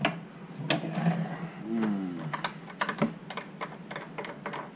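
Irregular run of small sharp clicks and taps as hands work the handle and fittings of a single-handle kitchen faucet.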